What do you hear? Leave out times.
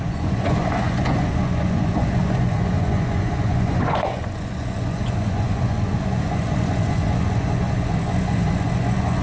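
2004 Dodge Ram 2500's Hemi V8 running at low speed as the truck crawls over a rocky trail.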